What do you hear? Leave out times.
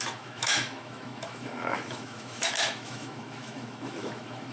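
Metal clicks and clinks from the internal parts of a Norinco T97 Gen III bullpup rifle being handled while it is field-stripped: a few sharp, separate clicks.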